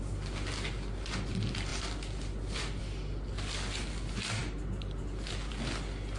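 Cotton sarees being handled on a wooden table: brief rustles and brushing of folded cloth, with a louder thump a little past halfway, over a steady low hum.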